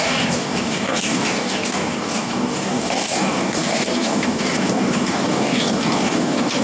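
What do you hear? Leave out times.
A Doberman licking and chewing a whole raw chicken: wet licking and mouthing sounds with scattered sharp clicks, over a steady low hum.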